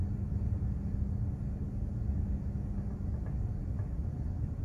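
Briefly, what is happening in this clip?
Steady low rumble and constant hum aboard a container ship under way.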